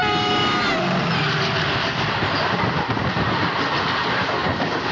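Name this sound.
freight train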